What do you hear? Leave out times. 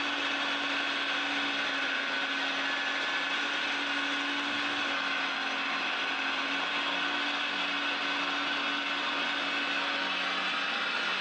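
Steady whine of a radio-controlled model Liebherr 956 excavator's electric-driven hydraulic pump, running without a break as the machine swings and moves its boom.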